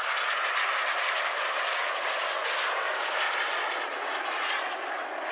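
Steady rushing jet noise from two BAE Hawk T1 jets, each powered by a single Adour turbofan, flying a crossing and pull-up manoeuvre, easing off slightly toward the end.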